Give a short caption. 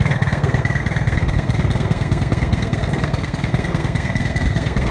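Ride-on miniature railway train running along the track.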